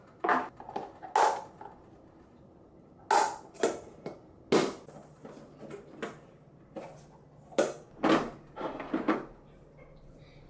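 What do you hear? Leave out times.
IKEA GLIS plastic storage boxes and lids being handled and stacked on a table.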